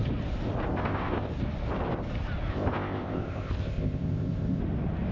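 Wind buffeting a helmet-mounted GoPro's microphone as a BMX bike races along the track, a constant low rumble with rushing swells that rise and fall.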